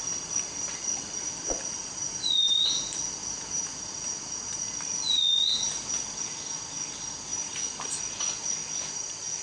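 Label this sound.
air rifle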